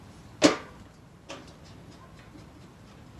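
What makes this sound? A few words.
studio light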